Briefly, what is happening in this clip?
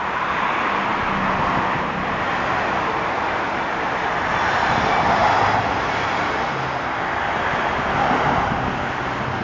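Steady drone of a Cessna 172S Skyhawk's four-cylinder Lycoming piston engine and two-blade propeller, growing as the plane approaches at low altitude. It is mixed with a haze of road traffic noise that swells several times as vehicles pass.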